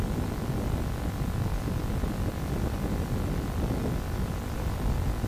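Classic touring cars' engines idling together on the starting grid, a steady low rumble with faint engine tones above it.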